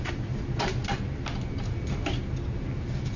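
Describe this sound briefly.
Irregular plastic clicks and knocks as a filament spool is handled and pushed onto its holder inside a 3D printer, over a steady low hum.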